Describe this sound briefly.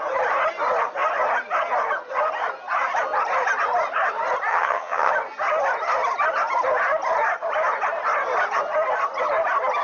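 A large pack of canicross dogs barking, yipping and whining all at once in a continuous din, the excited clamour of dogs harnessed to their runners and eager to be off.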